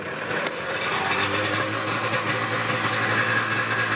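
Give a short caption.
1996 Sea-Doo XP's two-stroke Rotax engine starting after sitting about a month.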